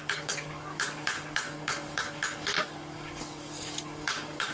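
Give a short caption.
Hand hammer beating a steel knife blank on a steel-post anvil, drawing out and shaping the blade.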